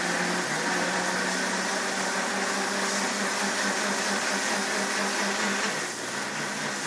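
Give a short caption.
Red electric countertop blender with a pulp-separating filter insert, blending blackberries with a little water.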